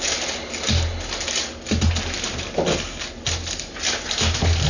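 Foil-wrapped trading card packs crinkling as they are handled and set down on a table, with several soft thumps as they land.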